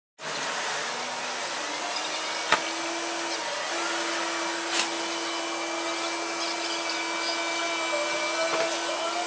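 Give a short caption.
Large mobile crane running under load as it hoists a heavy structure, a steady mechanical whine from its engine and hydraulics.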